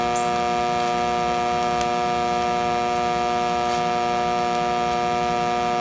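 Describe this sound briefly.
Steady electrical hum of a Hobart TIG welder while the welding arc burns continuously, with a few faint ticks scattered through it.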